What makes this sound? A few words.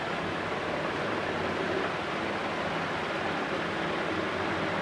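background noise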